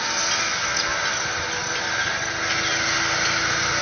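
Steady field ambience: insects trilling continuously at a high pitch over a steady low mechanical hum.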